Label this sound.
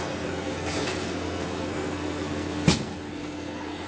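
packaging machine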